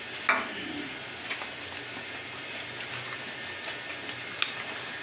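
Plastic spoon stirring a wet flour-and-jaggery batter in a glass bowl: soft, wet squelching, with a sharp tap against the bowl about half a second in and a lighter one near the end.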